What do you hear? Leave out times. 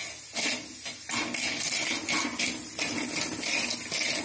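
A spoon stirring and scraping in a pan of hot ghee.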